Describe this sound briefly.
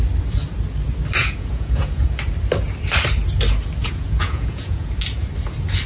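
Hand scissors cutting foam craft paper: a few faint, separate snips at irregular intervals.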